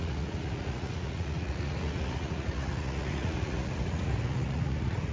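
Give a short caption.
Steady road traffic noise from motorbikes and cars passing on a busy city street, with a low rumble throughout.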